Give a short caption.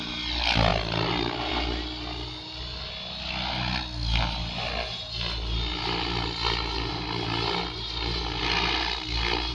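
Electric RC helicopter (Blade Fusion 700) in aerobatic flight: a pulsing rotor chop over a steady motor whine.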